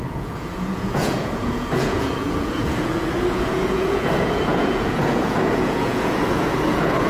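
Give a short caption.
R62A subway train pulling out of the station.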